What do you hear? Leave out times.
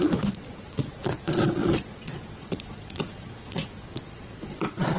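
Hands handling a cardboard shipping box: three stretches of scraping and rubbing against the cardboard, with scattered clicks and taps in between.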